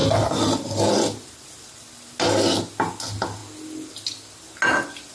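Metal slotted spatula scraping across the bottom of a non-stick pan as soft dumplings are scooped out of water. Two scrapes about a second apart, then a short sharp knock a little before the end.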